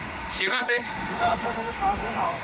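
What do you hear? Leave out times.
Steady road and traffic noise heard from a moving bicycle, under a few short phrases of men's speech.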